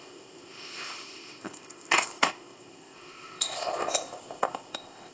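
Metal teaspoon scooping instant coffee granules from a glass jar, with sharp clinks in two quick clusters about one and a half and three and a half seconds in.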